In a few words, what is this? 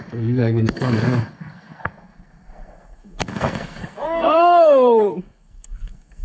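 shotgun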